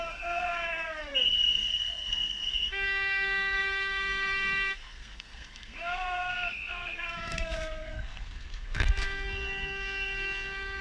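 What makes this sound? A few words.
horn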